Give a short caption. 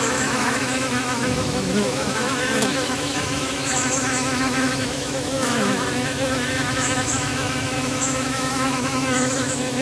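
Honey bees buzzing from an opened hive: a steady, dense hum of many bees with wavering pitches. A few light knocks come through it.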